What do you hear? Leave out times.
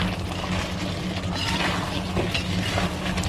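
Metal spoon stirring and scraping chicken through a thick cream and yogurt masala in a metal kadhai, with a soft sizzle on low flame.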